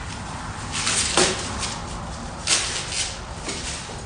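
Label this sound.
packing foam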